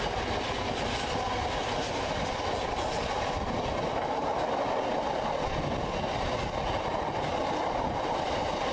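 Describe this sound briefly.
A long rake of bogie hopper wagons on a GBRf freight train rolling past. It makes a steady rumble and hum of steel wheels on rail, with occasional clicks as the wheels cross the rail joints.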